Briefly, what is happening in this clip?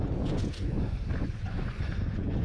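Mountain bike rattling and knocking over a rough dirt trail at speed, with wind buffeting the camera microphone.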